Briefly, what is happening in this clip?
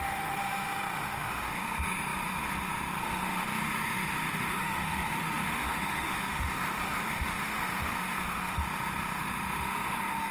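Go-kart engine running steadily under way, its pitch rising and falling a little as the kart goes through the corners and onto the straight. A few short low thumps break in here and there.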